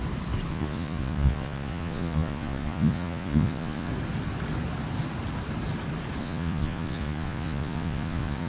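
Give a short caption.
Steady wash of rain and running stream water, with scattered light taps of raindrops.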